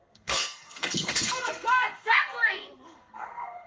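A sudden crash of something breaking about half a second in, followed by high-pitched yelling and cries that fade out near the end.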